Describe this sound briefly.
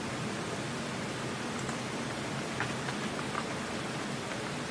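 Steady, even hiss like rain, with scattered light taps through it.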